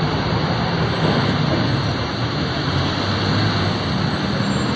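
Steady street ambience: a low rumble of road traffic under an even hiss of rain on wet pavement.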